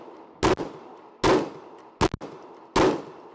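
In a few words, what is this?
gunfire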